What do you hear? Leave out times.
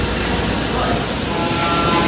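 TARUS HM5L horizontal-arm 5-axis CNC machining center with linear motor drive running.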